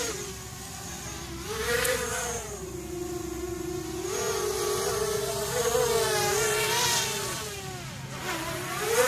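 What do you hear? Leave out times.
Small quadcopter's electric motors and propellers spinning up and flying, a whining buzz whose pitch rises and falls with the throttle, with a few brief louder surges.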